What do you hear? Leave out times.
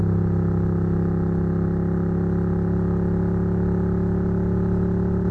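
Ducati GT1000's air-cooled L-twin engine running through Termignoni exhausts at a steady cruise, heard from just above the pipes.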